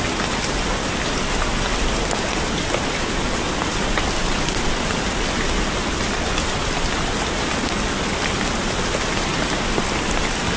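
Steady rain falling: an even hiss with scattered single drops tapping.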